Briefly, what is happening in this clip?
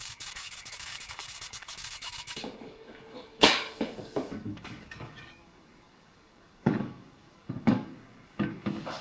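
Compressed-air gravity-feed spray gun hissing as it sprays paint: a few short spurts.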